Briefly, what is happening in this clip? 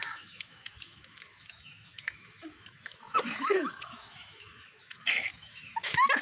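Brief, scattered children's voices, short murmurs and exclamations, with quieter gaps between them.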